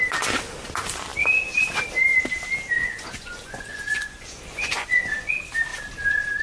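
A person whistling a slow tune, long held notes that step and slide up and down with no break, over footsteps knocking and scraping on stones.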